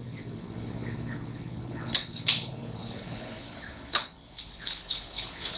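Heavy cleaver chopping a parrotfish fillet into cubes on a wooden block: a couple of sharp knocks about two seconds in, another at about four seconds, then a quick run of about six chops near the end. A steady low hum sits under the first part.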